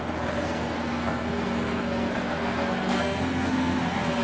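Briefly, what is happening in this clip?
Sumitomo SH300 30-ton excavator's diesel engine running steadily under hydraulic load while grading soil, its tones shifting slightly in pitch as the hydraulics work.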